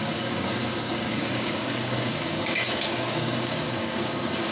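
Metal spoon stirring curry in an aluminium pressure cooker, scraping and clinking against the pot a few times about three seconds in and again at the end, over a steady background hiss.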